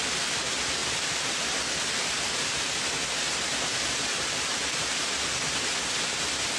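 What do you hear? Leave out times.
Waterfall pouring down a rock face into a pool: a steady, even rush of falling water that does not change.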